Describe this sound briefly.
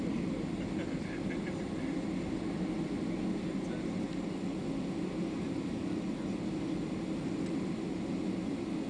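Boeing 767-300 jet engines and airflow heard inside the cabin during taxi: a steady, even low rumble with no change in level.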